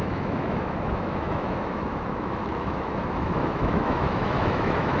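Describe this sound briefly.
Steady road, engine and wind noise from riding a motorcycle through city traffic.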